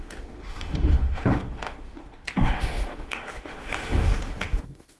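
Close-up eating sounds of people biting meat off chicken drumsticks and chewing, in three loud bouts, with wet clicks and smacks.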